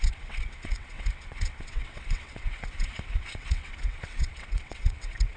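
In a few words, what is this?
footsteps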